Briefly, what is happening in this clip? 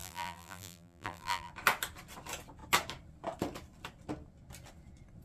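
Irregular plastic clicks, taps and rustling as a small quadcopter drone's parts and packaging are handled and lifted out of their box.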